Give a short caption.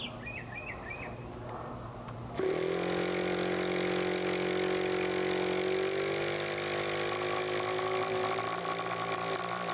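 Birds chirping.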